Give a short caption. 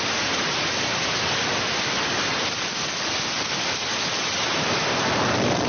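Loud, steady hiss like static or white noise, even and unbroken, with no voice standing out above it.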